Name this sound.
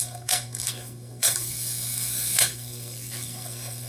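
camera shutter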